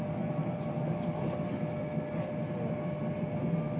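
Steady rumble of wheels on rail inside a Mark 4 coach of an InterCity 225 train running at speed, with a thin steady hum above it.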